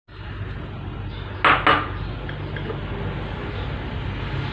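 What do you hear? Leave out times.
Bowls clinking as dry ingredients are tipped from small bowls into a large mixing bowl.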